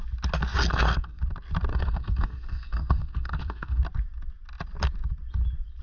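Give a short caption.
Bafang-powered Orange Gyro e-bike ridden over a loose, rocky lane, heard from a helmet camera: a steady low rumble of wind and tyres, with frequent sharp knocks and rattles as the wheels hit stones.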